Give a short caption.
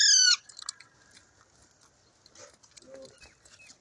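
Indian ringneck parakeets calling.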